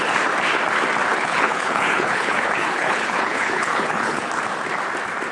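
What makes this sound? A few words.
applause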